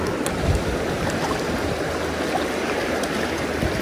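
Steady rush of a shallow freestone river flowing over cobbles.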